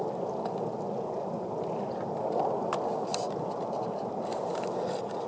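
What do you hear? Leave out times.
Steady roar of the erupting La Palma volcano's vent, with a few faint crackles and clicks over it.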